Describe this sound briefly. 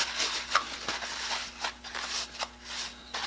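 A cloth rubbing and rustling against a small nickel-plated drill chuck as it is polished by hand, with irregular small clicks and taps of handling.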